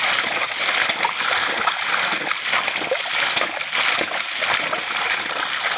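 Muddy water splashing and sloshing as it is bailed out of a shallow pool by hand, in rapid repeated scoops, with the pool nearly drained.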